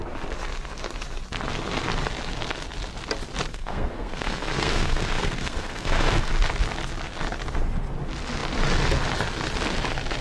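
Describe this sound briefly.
Hands crushing and crumbling block gym chalk into powder in a bowl: dense, continuous crunching and crackling with occasional sharper snaps.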